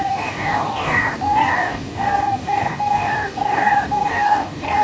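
White-breasted waterhen (ruak-ruak) calls: a lower note paired with a higher, slightly falling note, repeated steadily about twice a second.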